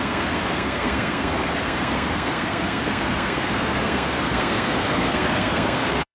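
A small mountain waterfall and its rocky creek rushing, a steady dense roar of falling water that cuts off suddenly near the end.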